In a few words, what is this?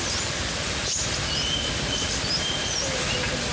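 outdoor ambience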